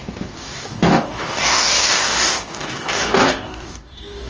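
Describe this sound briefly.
A cardboard carton being opened and a plastic-wrapped oven with foam packing pieces being pulled out of it. There is a knock.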